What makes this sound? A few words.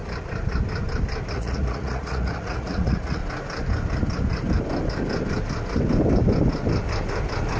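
truck engine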